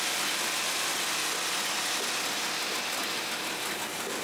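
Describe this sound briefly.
Hakki Pilke Raven 33 firewood processor running.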